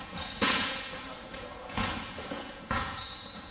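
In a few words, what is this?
basketball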